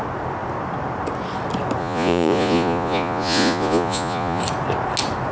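A hex driver driving a small screw into the end of a plastic RC crawler axle: scattered small clicks and taps of metal tool and parts being handled, with a brief louder scuff about two seconds in and the clicks coming more often near the end.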